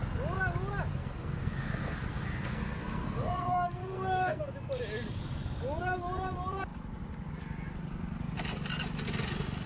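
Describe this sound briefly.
Motorcycle and scooter engines and passing road traffic close by, a steady low rumble, with people's voices talking now and then.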